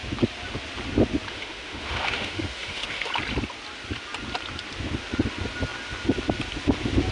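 Hands sloshing and squelching through shallow muddy water as a child and adult grope in the mud, giving irregular small splashes, with wind on the microphone.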